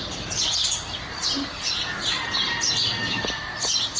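Small birds chirping: short high chirps repeated about twice a second, faint.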